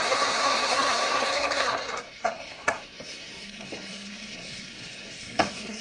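Electric coffee grinder grinding beans with a steady whir that cuts off about one and a half seconds in. A few sharp clicks follow over a faint low hum.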